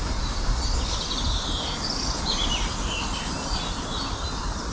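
Steady low background noise with small birds chirping faintly, most of it in the first few seconds.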